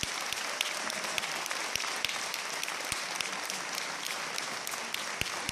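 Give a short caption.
Audience applauding steadily, with one pair of hands close by clapping loudly and evenly through it.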